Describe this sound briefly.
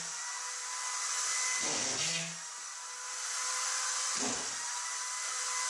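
DeWalt corded drywall screw gun whining at a steady pitch as it free-spins.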